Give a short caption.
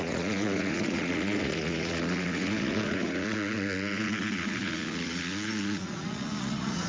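Several 85cc two-stroke motocross bikes racing on a dirt track, their engines revving up and down over and over as the riders work the throttle.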